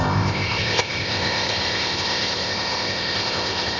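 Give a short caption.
Metal lathe running, spinning a steel motorcycle flywheel rotor that is being bored out to take a press-fit magnet ring.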